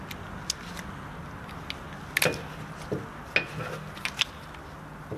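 Small metal clicks and clinks, a few with a short ringing note, as the wire circlip is pried out of a piston's gudgeon-pin bore. A low steady hum runs underneath.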